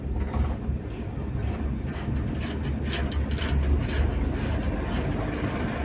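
Inside a car's cabin while driving slowly: a steady low rumble of engine and road, with irregular light clicks and rattles, thickest in the middle.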